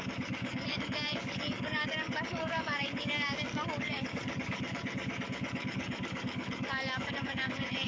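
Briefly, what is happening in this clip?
Small outrigger fishing boat's engine running steadily under way, a loud, rapid, even pulse with no change in speed. A woman's voice talks over it at times.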